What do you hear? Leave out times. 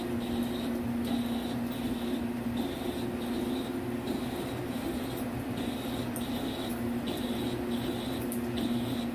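Vertical CNC lathe taking a 5 mm deep roughing cut in a large steel workpiece at 40 rpm: a steady machine hum with low tones.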